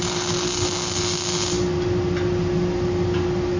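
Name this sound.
welder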